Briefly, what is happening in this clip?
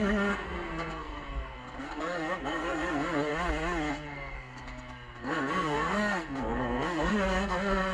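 KTM 125 two-stroke enduro motorcycle engine, heard from on the bike, accelerating hard and revving up through the gears several times in quick succession.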